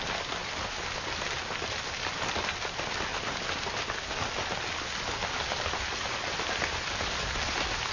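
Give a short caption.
Steady rain falling on a tent, a dense, even spray of small drop hits on the fabric.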